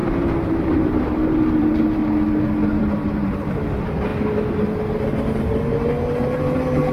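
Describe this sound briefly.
Vehicle engine noise on a race circuit over a steady bed of road and wind noise.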